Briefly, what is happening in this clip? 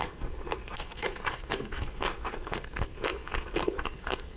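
Close-miked chewing and biting of home-style Korean side dishes: a steady run of crunchy, moist clicks from the mouth.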